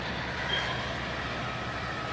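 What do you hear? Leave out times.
Three Canadian Pacific GP20C-ECO diesel locomotives, EMD eight-cylinder 710 engines, running steadily as they pull a cut of freight cars: a constant low engine hum under the rumble of the train.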